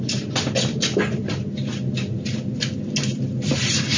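Irregular light clicks and rustles, a few a second, from someone moving about under a trailer and handling tools, over a steady low hum.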